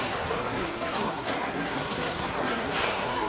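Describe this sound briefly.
A 1925 Otto 175 hp natural-gas engine running steadily at slow speed, its mechanism clanking with a regular beat of sharp strokes.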